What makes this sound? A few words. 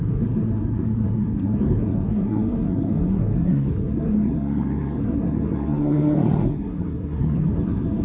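car engine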